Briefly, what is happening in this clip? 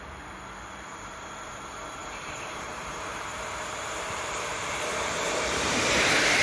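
EP07 electric locomotive hauling a train of passenger coaches on approach.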